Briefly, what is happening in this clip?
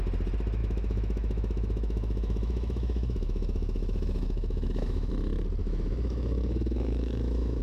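Single-cylinder four-stroke KTM motorcycle engine running steadily at road speed, heard from onboard with a heavy low rumble of wind on the microphone.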